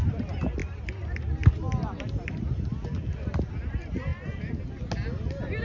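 Players' voices and calls during a grass volleyball rally, with sharp smacks of the ball being played. The loudest smack comes a little under one and a half seconds in.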